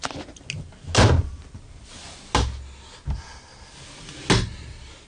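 Ambulance storage cabinet doors being opened and knocked shut. About four sharp knocks, the loudest a little over a second in.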